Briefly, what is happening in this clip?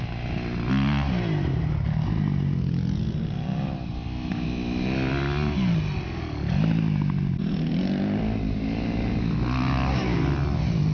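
Dirt bike engines revving, the pitch climbing and falling again several times as the bikes throttle up and back off.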